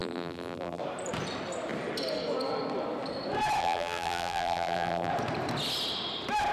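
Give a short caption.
Basketball bouncing on a hardwood gym floor during play, with players shouting and calling out to each other on court.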